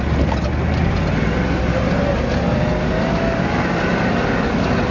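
Ford diesel truck engine pulling steadily under load up a hill, with scattered short knocks and rattles.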